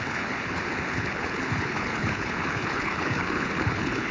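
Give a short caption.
A small seated audience applauding steadily.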